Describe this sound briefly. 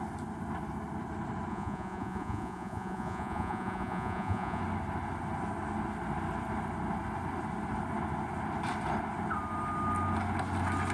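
Hydraulic excavator's diesel engine running steadily under load while its bucket tears into a wooden house, with scattered cracks and crunches of breaking wood.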